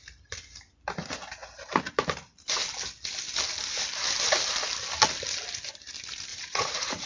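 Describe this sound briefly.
Plastic packaging crinkling and rustling against a cardboard box as accessories are handled and pulled out of a new camera's box, in irregular spurts with short pauses.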